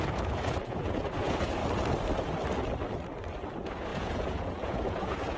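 Wind buffeting the microphone: a loud, steady rumbling rush.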